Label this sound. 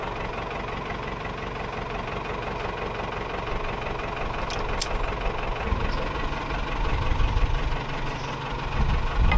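diesel engine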